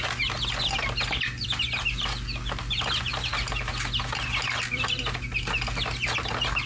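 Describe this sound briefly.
A flock of 23-day-old chicks peeping continuously while they peck grain from a plastic feeding tray, with scattered light pecking taps and a steady low hum underneath.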